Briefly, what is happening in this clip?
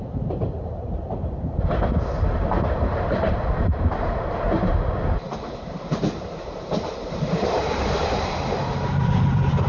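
Train running on the rails, heard from inside the carriage: wheels clicking over rail joints over a constant running rumble.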